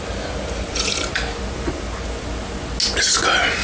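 A man drinking from a plastic cup: faint slurping and swallowing about a second in, then a sharp lip smack about three seconds in followed by a short breathy exhale.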